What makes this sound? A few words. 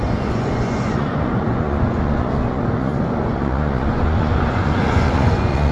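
wind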